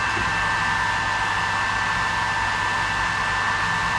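Steady fan hiss from a TwoTrees TS2 diode laser engraver standing by during an autofocus macro, with a faint, even high whine.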